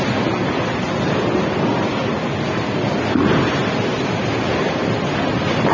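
Bowling alley noise: a steady rumble of balls rolling and lane machinery, with one sharp knock about halfway through. A louder burst of noise comes in just at the end as the bowler releases his ball.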